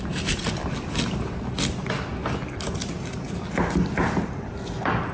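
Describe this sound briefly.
A chef's knife slices a peeled sweet potato into rounds on an end-grain wooden cutting board, the blade knocking on the board with each cut.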